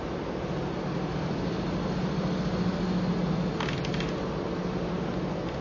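Steady low machine hum, with a brief run of small quick clicks about three and a half seconds in.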